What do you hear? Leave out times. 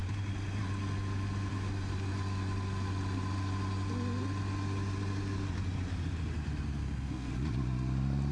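Honda CB650R's inline-four engine pulling under way, with road and wind noise.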